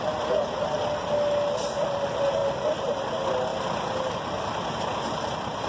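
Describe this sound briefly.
Fire engine idling steadily close by.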